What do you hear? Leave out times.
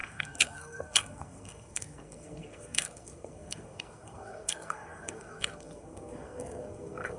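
Close-up mouth sounds of a person eating rice, braised fish and raw herbs: chewing and biting, with scattered sharp clicks.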